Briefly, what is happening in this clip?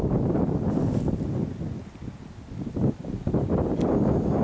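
Wind buffeting the microphone in gusts.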